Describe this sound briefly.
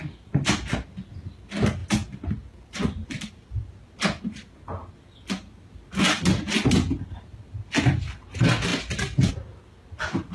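A puppy barking at its own reflection in a mirror.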